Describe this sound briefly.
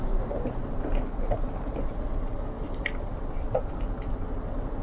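Wind noise on the microphone of a handlebar-mounted camera on a moving e-bike, a loud steady low rumble, with scattered knocks and rattles from the bike over the road.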